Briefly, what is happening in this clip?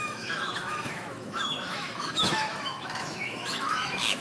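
A mixed crowd of birds calling, with many short overlapping chirps and squawks, some sliding in pitch.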